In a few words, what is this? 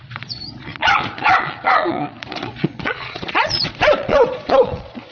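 dog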